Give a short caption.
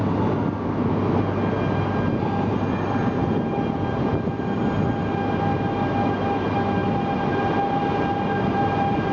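Train noise at a station platform: a dense, steady rumble.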